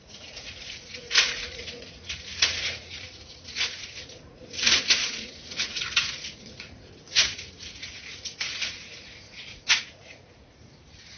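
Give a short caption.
Dry faveta bean stalks and pods crackling and rustling in the hands as the dried pods are picked off the plants. The crackles come in irregular bursts.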